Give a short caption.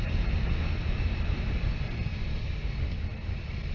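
Wind buffeting the onboard microphone of a motorcycle in motion, with the bike's engine and road noise running steadily underneath.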